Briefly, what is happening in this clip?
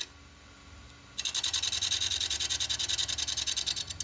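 Sandpaper rubbing against a spinning ash workpiece on a wood lathe: a fast, evenly pulsing scratchy rasp in two long passes with a short pause between them.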